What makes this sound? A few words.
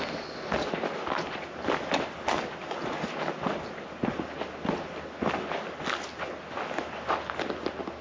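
footsteps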